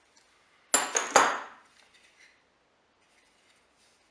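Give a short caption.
Metal hand tools and steel clamps being set down on a wooden workbench: a few separate clinks.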